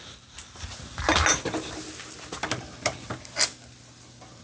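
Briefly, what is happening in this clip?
A few sharp metallic clicks and clunks as a bare motocross engine is handled and turned on its engine stand.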